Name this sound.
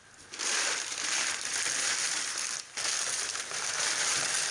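paper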